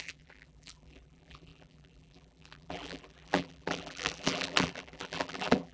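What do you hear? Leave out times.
Close-miked chewing of a sauced chicken wing.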